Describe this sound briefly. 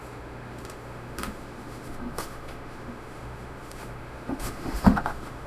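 Trading cards being handled on a table.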